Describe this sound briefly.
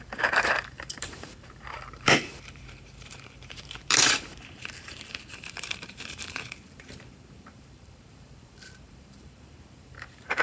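Hands handling and tearing open a red polka-dot filled toy.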